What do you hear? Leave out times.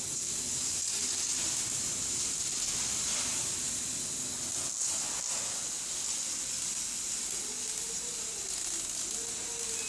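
Stretch-wrapping machine running as it winds plastic film around a pallet load.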